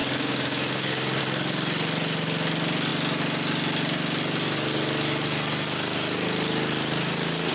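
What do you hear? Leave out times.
Honda engine running on wood gas from a wood gasifier, driving an alternator; it runs steadily.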